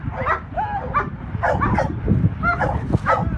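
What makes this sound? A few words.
dog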